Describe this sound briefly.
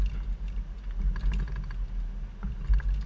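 Low rumble of a vehicle driving slowly over alternating speed bumps, heard from a camera mounted at the hitch, with scattered light clicks and knocks from a Curt hanging hitch bike rack and its road bike as the twisting motion works them.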